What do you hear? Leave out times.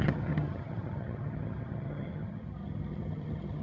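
Heavy diesel trucks running and passing on a road.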